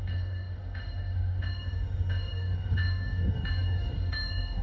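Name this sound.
train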